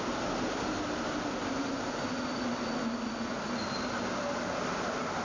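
Montreal metro train, rubber-tyred, arriving at the platform: a loud, steady rush of running noise with a low drone that falls in pitch midway through.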